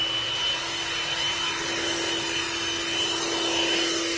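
Cordless battery leaf blower running at full speed: a steady high fan whine over rushing air. Its pitch climbs back up in the first moment, then holds steady.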